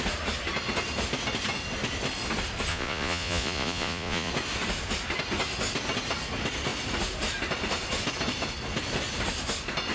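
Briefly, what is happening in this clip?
Freight train's container wagons rolling past, wheels clattering steadily over the rail joints.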